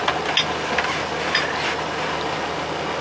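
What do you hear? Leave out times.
Torque wrench ratchet working the compressor-wheel nut on a TD05H turbocharger shaft.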